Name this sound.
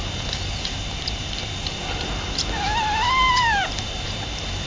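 kitten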